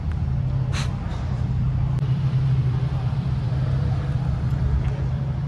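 Car engine idling with a steady low hum, and a short hiss about half a second in.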